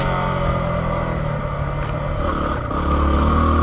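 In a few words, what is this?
dirt bike engine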